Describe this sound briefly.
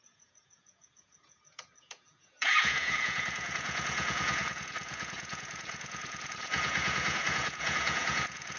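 A short click.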